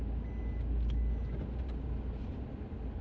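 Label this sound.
reversing beeper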